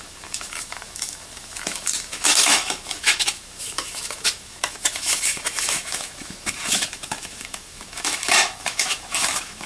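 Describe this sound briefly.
A small cardboard box being opened and handled, flaps and card scraping and tapping, and a clear plastic bag crinkling as the contents come out.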